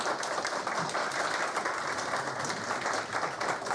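A roomful of people applauding, many hands clapping at a steady level.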